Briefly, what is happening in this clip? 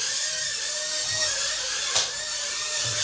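Small toy quadcopter drone's electric motors and propellers running with a steady high whine that wavers slightly in pitch.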